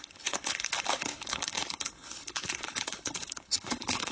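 Cellophane wrapper of a 1993 Topps baseball card pack crinkling and tearing as it is peeled open by hand. There is a dense run of sharp, irregular crackles, with a brief pause about three and a half seconds in.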